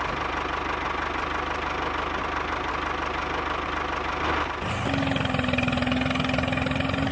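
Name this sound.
toy motor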